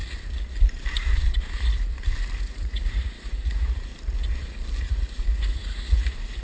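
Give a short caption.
Wind buffeting the camera's microphone while it moves over snow: a low rumble that rises and falls unevenly, with scattered faint clicks.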